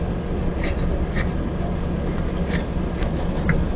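Tissue paper wiping the plastic retaining ring of a trackball, heard as faint, scattered scratchy rustles and small ticks.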